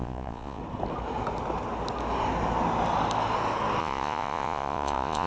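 Wind rushing over a moving camera's microphone, swelling about one and a half seconds in and easing off near the end, with a few faint clicks.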